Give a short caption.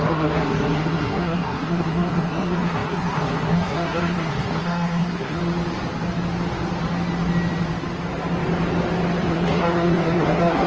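Kawasaki-built R211 subway train pulling into the station and braking to a stop. Its traction motors whine in falling tones as it slows, over a steady low hum.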